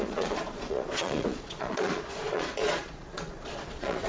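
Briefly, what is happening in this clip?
Hand-tool work on a car's front end: irregular clicks, taps and metallic knocks of tools and trim being handled.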